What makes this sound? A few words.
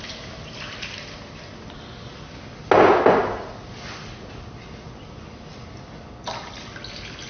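milk pouring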